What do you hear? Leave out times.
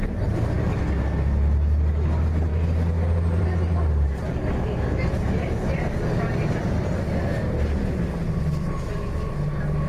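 Scania OmniCity single-deck bus heard from inside the saloon: the engine runs at a steady low note.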